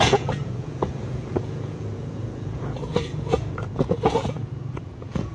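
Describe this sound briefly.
Wooden window sashes being handled and set down against sheets of glass.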